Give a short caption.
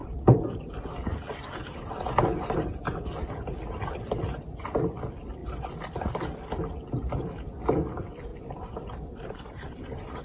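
Spatula stirring cooked macaroni with cheese in a stainless steel pot: irregular wet stirring strokes.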